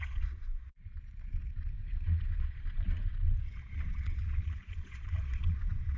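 Wind buffeting the microphone in a low, uneven rumble, with water lapping and slapping against a small fishing boat's hull; the sound cuts out for an instant about a second in.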